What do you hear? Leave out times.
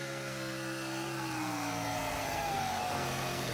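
Modified engine of a vintage pickup pulling truck running hard at high, slightly wavering revs under load during a truck-pull hook.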